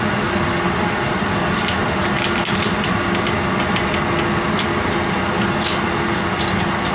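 Steady mechanical hum, with a few light crinkling clicks as a paper seasoning packet is handled and shaken over a ceramic bowl.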